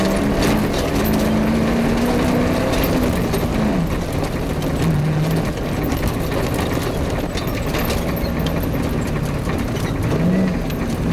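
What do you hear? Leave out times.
Off-road rally car's engine working hard over rough grass tracks, its note rising and falling repeatedly with the throttle. Sharp knocks and rattles come through at times along the way.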